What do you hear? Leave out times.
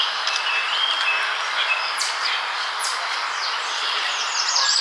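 Several songbirds singing and chirping over a steady background hiss.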